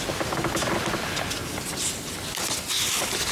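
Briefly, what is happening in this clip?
A folded paper letter being unfolded by hand.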